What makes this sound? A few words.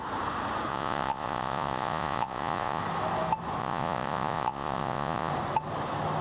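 pedestrian signal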